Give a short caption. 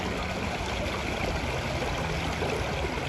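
Shallow creek water running over rocks.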